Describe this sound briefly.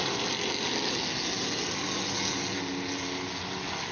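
Several vintage stock cars' V8 and inline-six engines running on the track at the same time, their pitch rising and falling as they drive laps.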